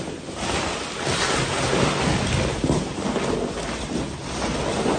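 Crumpled brown packing paper rustling and crinkling in swelling waves as it is handled and pulled out of a cardboard box.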